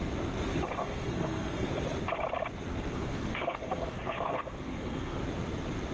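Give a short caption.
Steady rushing airflow noise in a K13 glider's cockpit.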